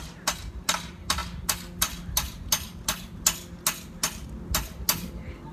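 Sharp, evenly spaced taps, about fourteen at nearly three a second, stopping a little after five seconds, from work at a joint of a military CP tent's steel pole frame.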